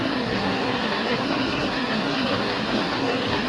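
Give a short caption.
Heidelberg SORMZ two-colour sheetfed offset press running at production speed: a steady, dense mechanical clatter from its cylinders, grippers and sheet feed.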